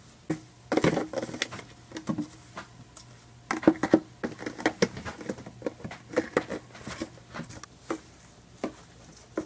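A puppy playing with an empty plastic bottle: irregular crackles, clicks and taps as the thin plastic is bitten, nosed and knocked over the carpet, in three busy bursts and then a few scattered taps.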